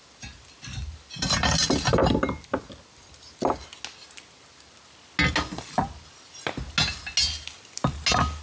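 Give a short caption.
Cast-iron grates and other rusty parts of an old wood stove clanking, knocking and scraping against each other and a wooden timber as they are handled and set down, in bursts of clatter with short pauses between.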